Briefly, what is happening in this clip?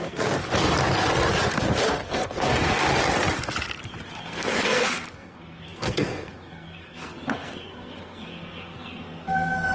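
Dry feed pellets scooped with a plastic scoop from paper feed sacks and poured into a plastic bucket: a run of rattling, rustling pours with clicks of the scoop between them.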